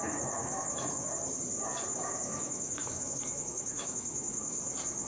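A cricket trilling steadily in a high, fast-pulsing tone, with faint scratches of a pen writing on paper.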